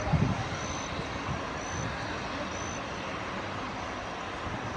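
Airbus A320 taxiing with its jet engines at idle: a steady hiss and rumble. A short, high peep repeats about once a second over it.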